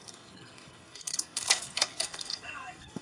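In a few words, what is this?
air chuck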